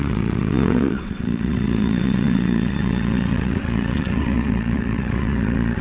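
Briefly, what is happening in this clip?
Triumph Street Triple's inline three-cylinder engine running at low revs as the motorcycle rolls slowly in at walking pace.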